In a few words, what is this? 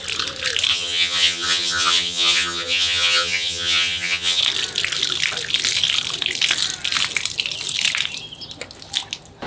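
water tap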